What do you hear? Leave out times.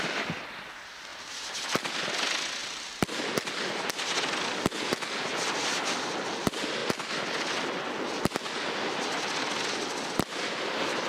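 A 49-shot firework cake (Flowerbed) firing, its shots going off in quick succession: many sharp reports over a continuous hiss that starts suddenly as the cake ignites.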